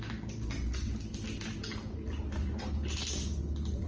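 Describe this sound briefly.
Close-up eating sounds: boiled crawfish shells crackling and clicking as they are cracked and peeled by hand, mixed with chewing.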